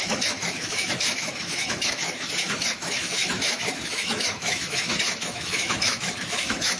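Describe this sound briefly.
Automatic tube filling and sealing machine running: a steady mechanical clatter of rapid clicks from its conveyor and tube-handling mechanisms.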